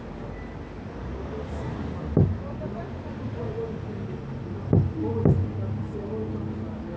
Soundscapes > Urban
Splott - Hollow Plastic Knocking Voices Cars - Splott Road
fieldrecording, splott